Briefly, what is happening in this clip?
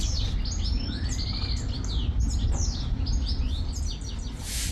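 Small birds chirping and singing, many short overlapping calls and trills, over a steady low background hum.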